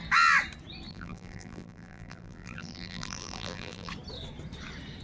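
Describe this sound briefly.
A flock of house crows cawing.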